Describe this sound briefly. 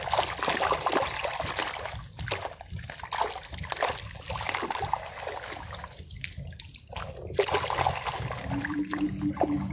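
Water trickling and splashing off the mesh of a square lift net as it is hoisted out of shallow floodwater, with irregular small splashes and drips.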